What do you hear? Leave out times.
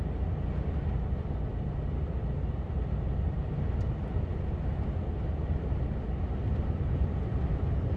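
Steady cab drone of a Mercedes Actros lorry cruising on the motorway: diesel engine and tyre and road noise heard from inside the cab, heaviest in the low end and unchanging throughout.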